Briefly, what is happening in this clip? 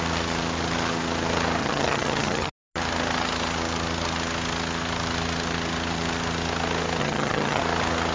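Northrop Grumman MQ-8C Fire Scout unmanned helicopter, with its turboshaft engine and rotor, running steadily through lift-off and hover. It makes a steady, even hum of rotor tones over a rushing noise.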